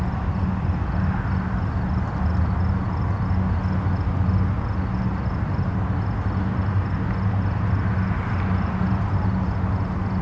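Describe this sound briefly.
Tugboat's diesel engine running steadily under load while towing, a low, even drone.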